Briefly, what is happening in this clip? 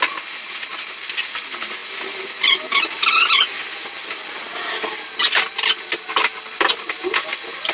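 A rooftop tent being folded shut and its travel cover pulled over: irregular clusters of clicks, knocks and rustles from canvas and frame being handled, with occasional short squeaks.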